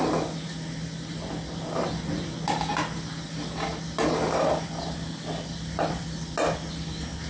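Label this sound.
pot and spoon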